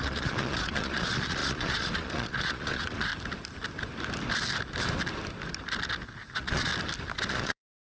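Storm wind gusting hard across the microphone over heavy surf, in uneven swells of loudness. It cuts off suddenly to silence near the end.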